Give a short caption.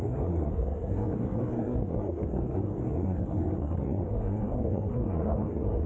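Steady, loud wind rush buffeting the microphone while riding an electric mountain board at speed.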